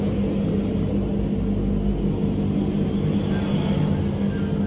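Steady low motor hum over an even background hiss.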